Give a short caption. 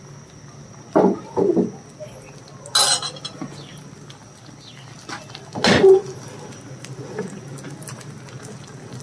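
Steel cooking utensils, a ladle and a slotted spatula, knocking and clinking against a frying pan several times as rice-flour batter cooks.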